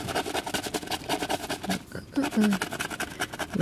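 A scratcher coin scraping the coating off a lottery scratch-off ticket in rapid short strokes, pausing briefly about halfway through.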